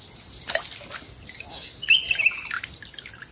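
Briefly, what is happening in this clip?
A hooked fish, likely a wild Nile tilapia, splashing at the water surface.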